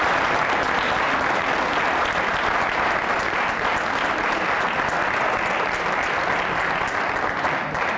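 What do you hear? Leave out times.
Audience applauding in a large hall.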